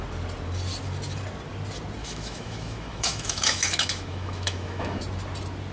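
A measuring tape being handled against a water pump's steel stand: a quick cluster of clicks and scrapes a little past three seconds in, then a couple of single ticks, over a low steady hum.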